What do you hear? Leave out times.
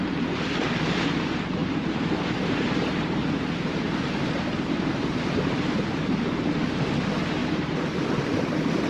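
Sailboat motoring across a flat calm: a steady low drone from the auxiliary engine, with water rushing along the hull and some wind on the microphone.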